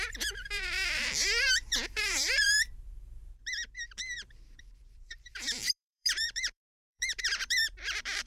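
High-pitched, wavering whines and squeaks in short separate bursts, sweeping up and down in pitch during the first few seconds, then coming in shorter calls with gaps between.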